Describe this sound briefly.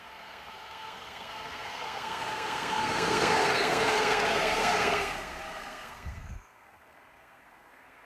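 Two Class 66 diesel locomotives.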